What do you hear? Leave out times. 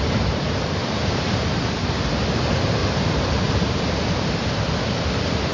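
Heavy storm surf breaking over a rocky shore: a steady roar of churning white water.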